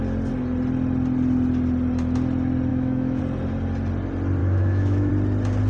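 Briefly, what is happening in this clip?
Single-deck bus engine pulling under acceleration, heard from inside the passenger saloon.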